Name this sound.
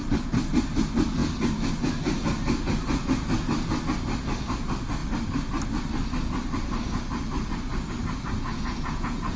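train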